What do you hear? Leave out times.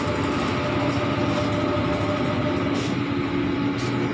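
Large-format flex banner printer running, its print-head carriage travelling along the rail, giving a steady mechanical hum with a few faint clicks.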